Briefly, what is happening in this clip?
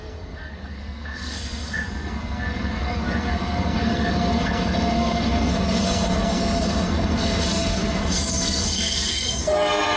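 Norfolk Southern freight train's locomotive horn blowing for a grade crossing, a chord of several notes.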